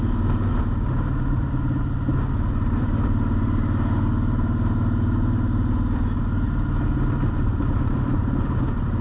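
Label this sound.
motorcycle engine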